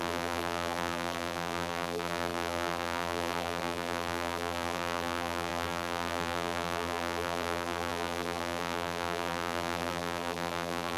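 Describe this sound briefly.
Fast, shallow river running over rocks and riffles: a steady, even rush of water.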